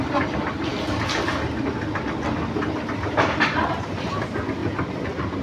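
Escalator running, a steady mechanical rumble with a continuous clatter of small clicks that starts suddenly just after the opening.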